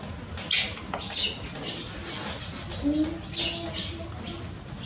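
Baby monkey giving a few short, high-pitched squeaks, the loudest about a second in.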